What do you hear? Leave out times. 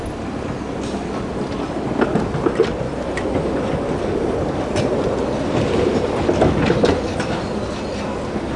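Narrow-gauge train running along the track: a steady rumble.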